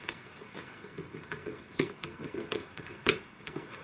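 Masking tape being peeled slowly off cartridge paper, giving faint, irregular crackles and ticks, the loudest a little after three seconds in.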